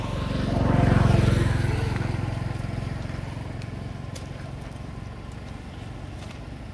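A motor vehicle driving past, loudest about half a second in and then slowly fading away, its engine note dropping as it goes by.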